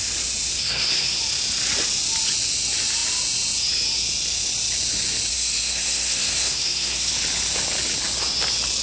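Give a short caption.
A steady high-pitched hiss.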